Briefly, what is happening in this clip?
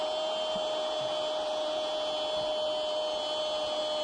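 A Spanish-language football commentator's drawn-out goal cry: a falling call.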